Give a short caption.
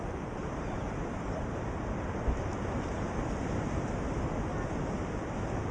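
Ocean surf: small waves breaking and washing up a flat sandy beach, heard as a steady, even rush of water.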